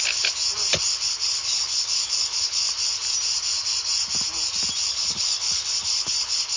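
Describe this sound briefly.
Field insects chirping steadily in a fast, even pulsing rhythm, with a few faint knocks and taps.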